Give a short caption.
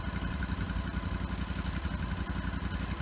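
Gasoline engine of a homebuilt bandsaw sawmill running steadily at a constant speed as the saw head travels along the log.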